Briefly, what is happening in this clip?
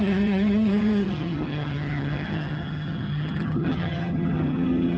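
KTM 150 SX two-stroke single-cylinder motocross engine being ridden hard, its pitch climbing and dropping again and again with throttle and gear changes.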